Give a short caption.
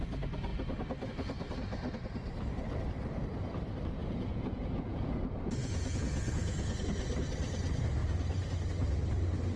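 Narrow gauge steam train running past at close range. A steady low rumble of the coaches rolling by.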